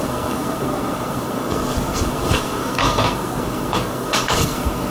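A few light clicks and knocks from hard plastic PSA graded-card slabs being handled, the loudest about three seconds in, over a faint steady hum.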